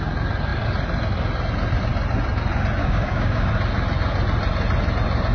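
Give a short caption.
Tractor's diesel engine running and growing steadily louder as it approaches, pulling a long train of loaded carts.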